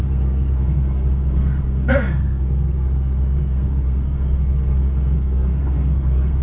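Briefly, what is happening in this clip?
John Deere 200LC excavator's diesel engine running steadily, heard from inside the cab as the machine works.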